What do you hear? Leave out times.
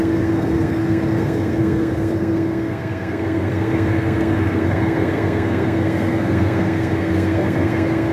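Cockpit noise of a Cessna Citation twin-turbofan business jet in flight.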